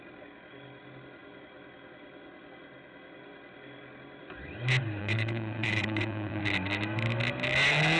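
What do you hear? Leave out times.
Racing motorcycle engine ticking over quietly.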